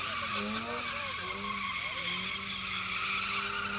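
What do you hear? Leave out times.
BMW M3's straight-six engine revving up and down again and again while the car drifts, its rear tyres screeching steadily as they spin and slide.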